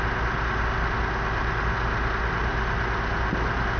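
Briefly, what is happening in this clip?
Heavy diesel engine of a mobile crane running steadily, a low even rumble.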